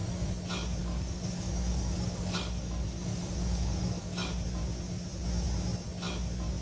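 Steady low hum under a constant hiss, with a faint soft puff of noise recurring about every two seconds.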